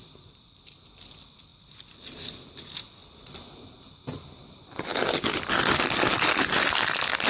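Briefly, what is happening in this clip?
Small metallic clicks of 50p coins tapping against each other as they are handled.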